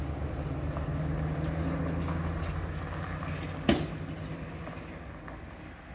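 Pickup truck towing a fifth-wheel camper pulling away, its engine running steadily and fading as it moves off. A single sharp knock about three and a half seconds in.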